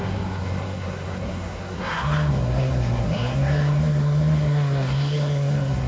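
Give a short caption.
Ferrari 458 Spider's V8 running at low revs as it moves off in traffic.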